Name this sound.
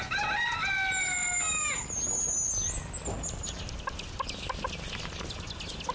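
rooster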